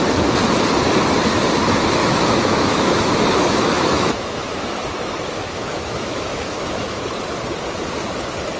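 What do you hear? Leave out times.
Fast-flowing mountain stream rushing over rocks and logs, running high and fast.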